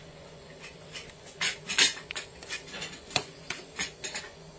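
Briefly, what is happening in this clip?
Irregular knocks, clicks and clatter of kitchen things being handled and set down, with a few louder knocks, over a steady low hum.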